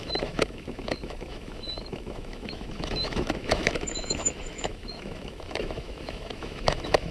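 Irregular crunches, clicks and knocks of footsteps and a bicycle moving over a stony trail, with short high chirps now and then.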